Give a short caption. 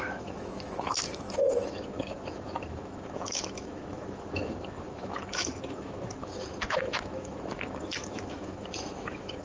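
Close-up eating sounds of instant noodles.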